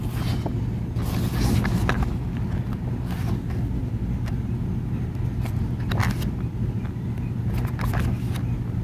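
Pages of a photobook being turned by hand: faint paper rustles and page flaps in several short bursts, over a steady low background hum.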